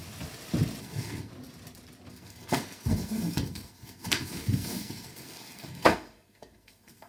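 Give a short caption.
Plastic wrapping crinkling and cardboard rubbing as a plastic-wrapped pram carrycot is pulled out of its box.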